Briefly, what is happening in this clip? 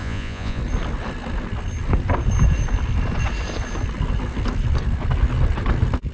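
Mountain bike ridden fast down dirt singletrack: a heavy, uneven rumble of wind buffeting the helmet or handlebar camera's microphone and tyres rolling over the dirt, with scattered clicks and rattles from the bike over bumps.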